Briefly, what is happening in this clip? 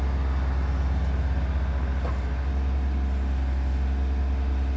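Yanmar YB251-2-UZ mini excavator's three-cylinder diesel engine running steadily while the boom and bucket are worked hydraulically, with a few light clicks.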